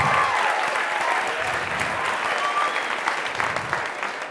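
Audience applauding, with a few cheering voices at the start; the applause eases off near the end.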